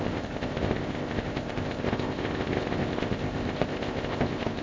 Hooker Valley Road, Aoraki Mount Cook National Park, New Zealand - Rain at night inside a van at White Horse Hill Campsite
Night recording of rain, inside a van at campsite nearby Mount Cook.
ZoomH4 in stereo.
Canterbury, New Zealand / Aotearoa, 2 June 2021